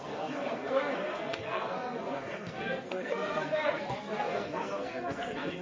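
Indistinct chatter of several spectators talking at once, voices overlapping with no clear words.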